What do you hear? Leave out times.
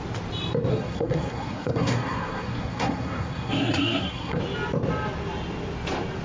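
Heavy butcher's knife chopping through goat meat into a wooden chopping block.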